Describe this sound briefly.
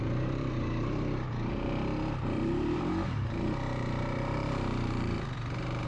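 ATV (four-wheeler) engine running under way.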